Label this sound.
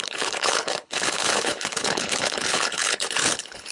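plastic bag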